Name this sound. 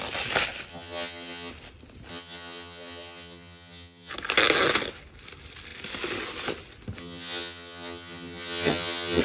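plastic wrap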